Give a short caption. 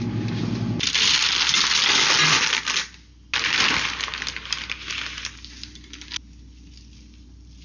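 Clicks and knocks as a pizza is put into a small countertop electric oven and its dial is turned.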